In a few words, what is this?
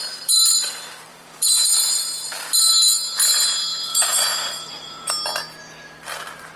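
hand bell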